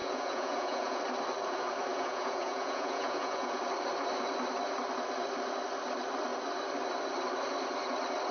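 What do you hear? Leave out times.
Small metal lathe running steadily with a steady hum while a flat hand file is held against the spinning copper pipe, scraping its surface.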